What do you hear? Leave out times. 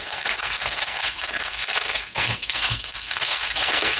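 Plastic bag and the small plastic packets of diamond-painting drills inside it crinkling as they are handled and unpacked.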